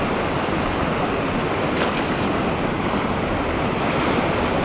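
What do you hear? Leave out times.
Small sea waves washing onto a sandy beach: a steady rush of surf, with some wind.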